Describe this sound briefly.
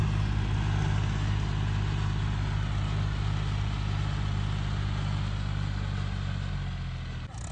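Diesel tractor engine running steadily.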